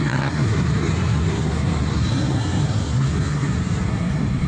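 Quad (ATV) engine running steadily at an even pitch.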